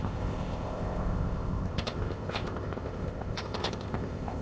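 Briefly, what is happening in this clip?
Bicycle ride noise: a steady low rumble with scattered sharp clicks and rattles.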